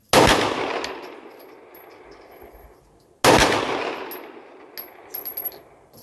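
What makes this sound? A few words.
pistol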